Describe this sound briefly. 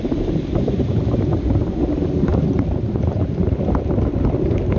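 LEGO train wagon rolling along plastic LEGO track with a steady, loud rumble and rattle of its wheels and motor, picked up by a camera riding on the train itself.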